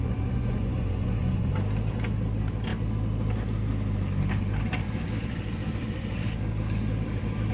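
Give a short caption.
JCB backhoe loader's diesel engine running steadily while the backhoe arm digs soil, with a few sharp clanks from the working arm and bucket.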